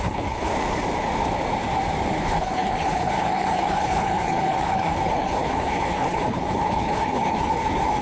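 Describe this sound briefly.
Sodi kart engine running at racing speed, its pitch rising and falling gently as the kart goes through the corners, over a steady rushing noise.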